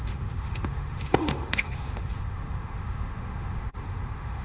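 Tennis ball impacts during a rally on a hard court: a sharp pop with a short falling ring about one and a half seconds in, then another sharp hit just after. A steady low rumble runs underneath, with light scattered clicks.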